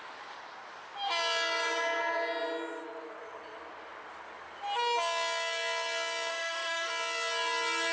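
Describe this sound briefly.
Metro-North commuter train horns sounding at grade crossings: a series of long and short blasts, each a chord of several notes.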